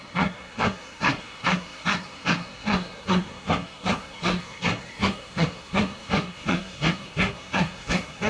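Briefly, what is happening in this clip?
Steam locomotive 9351 pulling away with its train.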